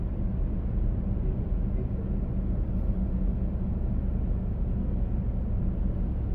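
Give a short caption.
Steady low drone of a container ship's machinery heard on its enclosed bridge while underway, with a few unchanging hum tones.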